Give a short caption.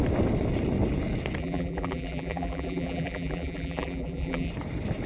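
Mountain bike rolling along a dirt singletrack.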